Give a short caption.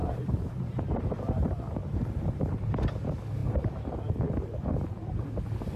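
Wind buffeting the microphone aboard a moving boat, with water rushing past and a steady low drone underneath.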